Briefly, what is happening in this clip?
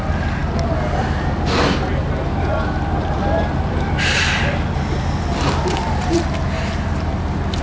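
Antarctic fur seals calling with low, wavering cries.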